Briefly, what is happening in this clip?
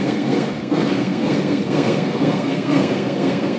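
Marching column of cadets, many boots tramping in step on asphalt, making a steady rumbling clatter.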